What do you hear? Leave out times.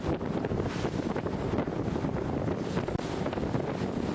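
Wind buffeting the microphone on the deck of a moving cruise boat: a loud, steady rush with constant gusty flutter.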